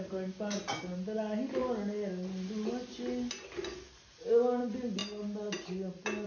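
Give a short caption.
A metal spoon stirs food frying in a steel wok, clinking against the pan several times over a faint frying sizzle. A man hums a wordless tune over it, holding and sliding between notes.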